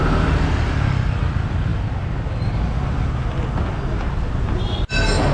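City street traffic noise: a steady low rumble of passing vehicles. It drops out for an instant about five seconds in and resumes.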